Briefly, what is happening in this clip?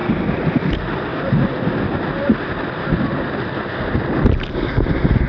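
Whitewater rapids rushing steadily around a raft.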